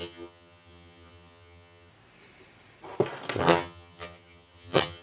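Handling noises as a small metal-cased 12 V power supply and its cable are moved and set down on a wooden desk: a few faint clicks, then a cluster of knocks and rustles about three to four seconds in, and a sharp click near the end. The fan is not yet running.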